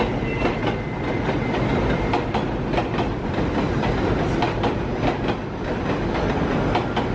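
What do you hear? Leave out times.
New York City subway train running on the tracks.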